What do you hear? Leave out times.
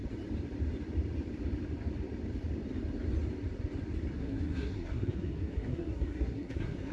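Loaded open coal wagons of a freight train rolling past: a continuous rumble of steel wheels on the rails, with occasional knocks from the wheels and couplings.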